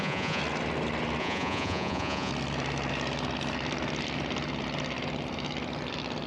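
Propeller-driven biplanes' piston engines droning steadily in flight, fading slightly toward the end.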